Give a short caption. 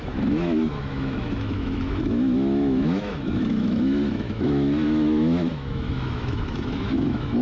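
Enduro dirt bike engine revving up and down over and over as the throttle is worked.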